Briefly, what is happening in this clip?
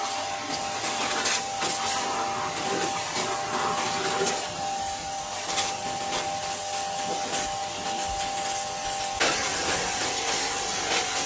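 Pressure washer jetting water onto a rusty tractor's engine and front frame: a steady spraying hiss with a steady whine underneath.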